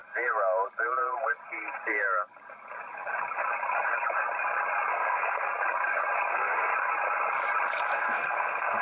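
Ham radio transceiver receiving on voice (SSB): a voice over the radio for the first couple of seconds, then the hiss of band static through the receiver's narrow filter, rising over a couple of seconds and then steady.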